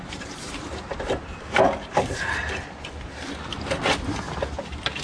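Scattered clinks and knocks of hand tools and metal parts during engine-mount removal, the loudest a single sharp knock about one and a half seconds in.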